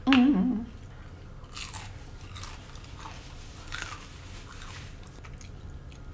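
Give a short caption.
Close-miked chewing of crunchy fried food, with scattered sharp crunches and crackles as it is bitten and chewed.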